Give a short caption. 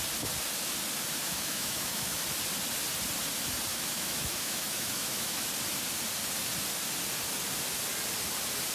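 Aasleagh Falls, a wide waterfall pouring over a rock ledge into a pool, rushing steadily.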